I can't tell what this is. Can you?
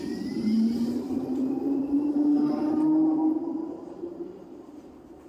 Soundscapes > Urban
final tram 27
tram, finland